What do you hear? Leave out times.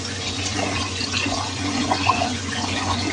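Water from a tap running into a plastic bowl of rice while a hand swishes and rubs the grains to rinse them, with irregular splashing and sloshing.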